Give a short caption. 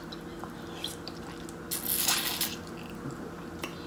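Close-miked mouth sounds of a person chewing shrimp.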